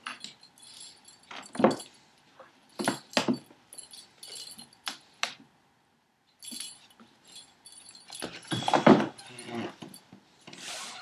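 Cats playing with a feather wand toy on a hardwood floor: scattered knocks, scuffs and jingly rattles of paws, bodies and toy on the boards, with the loudest scuffle about eight seconds in.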